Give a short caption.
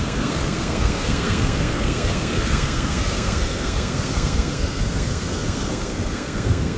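Ocean surf breaking on a sandy and rocky shoreline.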